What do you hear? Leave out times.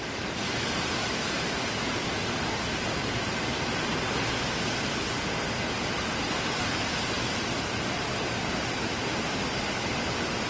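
Steady rushing of water pumped up the slope of a FlowRider sheet-wave machine, one even roar of spray throughout.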